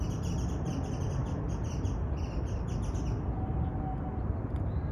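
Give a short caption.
Birds chirping and calling repeatedly over a steady hum of outdoor background noise.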